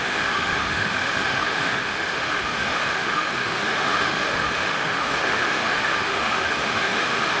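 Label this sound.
freight train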